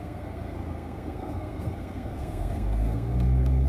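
Car cabin noise while driving: a steady low rumble of engine and road. A low engine drone swells louder in the last second and a half.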